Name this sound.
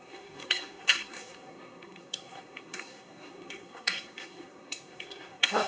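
cutlery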